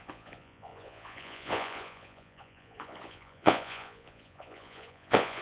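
Plastic shovel scooping floodwater off a floor and flinging it, splashing. There are three loud splashes about two seconds apart, then smaller splashes near the end.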